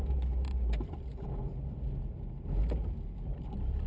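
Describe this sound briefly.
Subaru Impreza RS's flat-four boxer engine heard from inside the cabin under hard driving.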